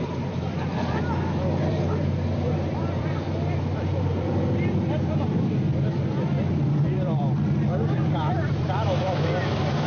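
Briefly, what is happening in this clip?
A big truck engine running at low revs, its pitch shifting now and then.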